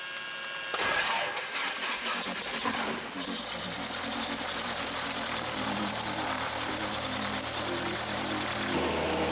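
A light airplane's piston engine being started after the "clear" call, heard inside the cabin: it cranks over about half a second in, catches and settles into a steady run. Near the end the engine note deepens.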